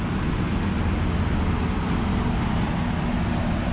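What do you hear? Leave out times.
Diesel road-construction machinery (asphalt road rollers and a paver) running steadily.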